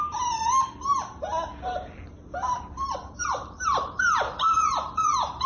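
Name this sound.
dog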